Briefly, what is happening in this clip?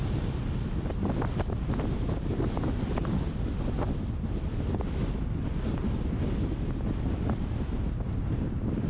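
Strong wind buffeting the microphone of a camera on a moving e-bike: a loud, steady, rumbling wind roar.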